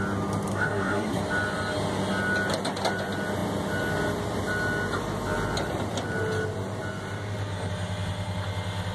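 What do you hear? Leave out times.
Heavy diesel construction machinery running with a steady low drone.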